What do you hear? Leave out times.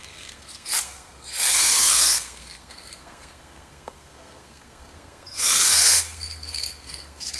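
Aerosol spray can of Spray.Bike metallic-flake clear coat spraying in short hissing bursts.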